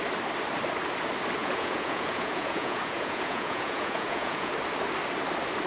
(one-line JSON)
{"title": "Sveio, Norwegen - Norway, Holsvik, small stream", "date": "2012-07-20 17:00:00", "description": "On a steep hill in a forest. The sound of a vivid small stream with fresh cold water.\ninternational sound scapes - topographic field recordings and social ambiences", "latitude": "59.70", "longitude": "5.54", "altitude": "24", "timezone": "Europe/Oslo"}